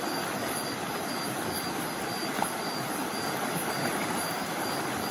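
Steady rushing and splashing of water in a shallow stream being waded through, with a faint high-pitched pulse repeating about three times a second.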